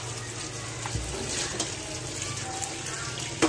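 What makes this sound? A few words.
water tap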